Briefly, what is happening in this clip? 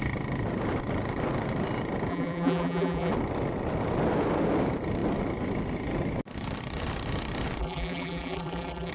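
Motorcycle engine running while riding along.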